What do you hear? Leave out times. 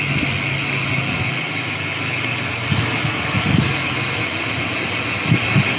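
Motor vehicle running on the road.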